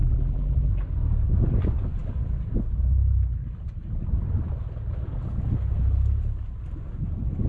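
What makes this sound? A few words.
wind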